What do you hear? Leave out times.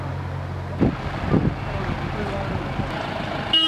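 Heavy machinery engines running with a steady low hum, with people's voices underneath; the sound changes abruptly several times.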